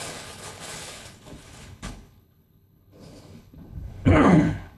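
Plastic bubble packing rustling as it is handled, then a sharp click about one and a half seconds in. Near the end a loud, breathy vocal sound from the man lasts about half a second.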